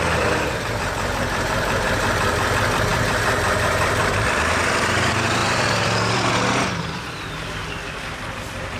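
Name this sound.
truck engine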